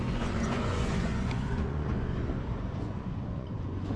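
Motor-vehicle engines running close by in street traffic: a steady low rumble under a loud, even noise.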